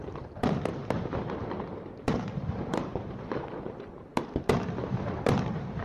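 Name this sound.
fireworks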